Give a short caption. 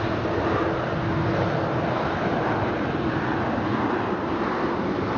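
Jet airliner engine noise: a steady rush with a constant high whine and a low hum.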